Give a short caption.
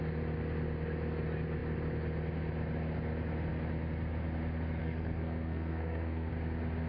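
Cessna 172's piston engine and propeller in level cruise flight, a steady low drone heard from inside the cabin.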